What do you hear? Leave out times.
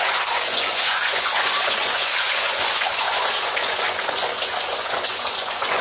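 Whole boiled eggs, coated in chilli powder and turmeric, sizzling and spattering as they fry in hot oil in a kadhai: a steady crackling hiss with scattered pops.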